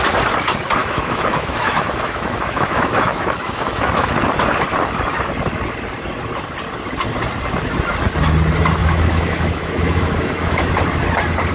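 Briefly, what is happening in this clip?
Passenger train carriage rolling along the track, its wheels clattering with a dense run of clicks over the rails.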